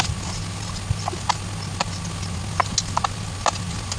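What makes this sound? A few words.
reed plates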